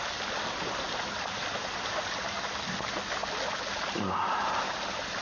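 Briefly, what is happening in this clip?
Steady hiss of running water, like a small stream trickling.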